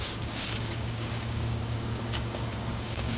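Magic: The Gathering cards being flipped through by hand, one card slid from the stack at a time, with soft snaps and slides of card stock. A steady low hum runs underneath.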